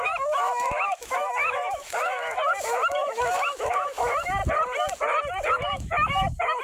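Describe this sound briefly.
A pack of hounds baying together, many overlapping voices calling without a break.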